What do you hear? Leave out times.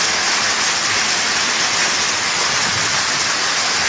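Hailstorm: hailstones and rain pelting down onto the ground, a dense, steady rush that does not let up.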